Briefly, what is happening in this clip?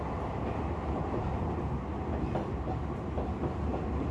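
Interior running noise of a Tokyo Metro 16000 series electric train under way: a steady rumble of wheels on rail, with a few faint clicks.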